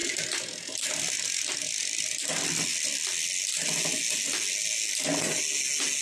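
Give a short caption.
Bicycle rear drivetrain spinning on a stand: the freehub ratchet ticks as the wheel turns, the KMC 12-speed chain runs over a ZTTO 12-speed cassette, and a few sharper clicks come as the SLX rear derailleur shifts. The chain runs quietly, without rubbing or chain noise, which fits a good chain-to-cassette match.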